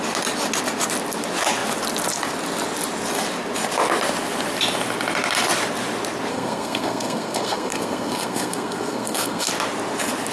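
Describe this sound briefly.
Knife slicing along a Chinook salmon's backbone and rib bones as the fillet is cut free: faint scraping strokes and small ticks.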